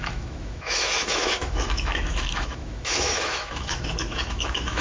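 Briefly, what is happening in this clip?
Close-miked chewing of instant ramyeon noodles.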